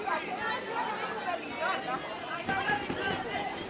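Several spectators talking at once, an unbroken babble of overlapping voices with no single clear speaker.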